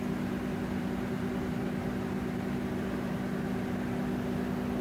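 Desktop computer's cooling fans running with a steady hum.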